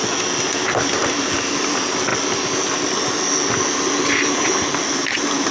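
Bachmann HO-scale GP40 locomotive running slowly on a train-set track: a steady high-pitched motor whine with a few sharp clicks.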